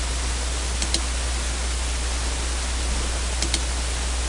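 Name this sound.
computer mouse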